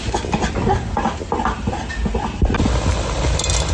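Wooden pestle pounding in a wooden mortar: a series of irregular dull knocks, then one louder thump about two and a half seconds in.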